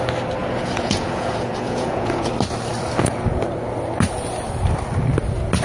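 Six sharp, short knocks at an uneven pace, roughly one a second, over a low steady background.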